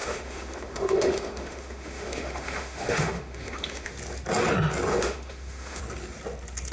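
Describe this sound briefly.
Saw-backed machete blade scraping and sawing in the gap under the edge of vinyl plank flooring, cutting through the silicone bead that holds the planks to the subfloor. Irregular strokes.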